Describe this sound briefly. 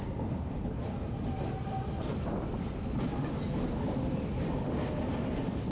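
SBF VISA spinning coaster car running along its steel track as it climbs towards the first drop, a steady low rumble heard from on board.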